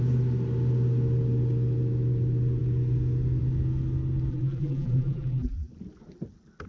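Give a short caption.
Bass boat's bow-mounted electric trolling motor running with a steady low hum.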